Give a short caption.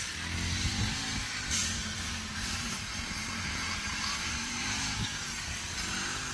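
Brush cutter's small engine running.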